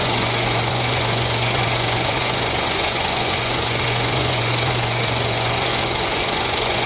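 Steady hiss with a constant low hum, the background noise of an old 16 mm film's sound track, with no distinct events in it.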